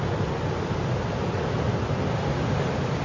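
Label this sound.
ocean waves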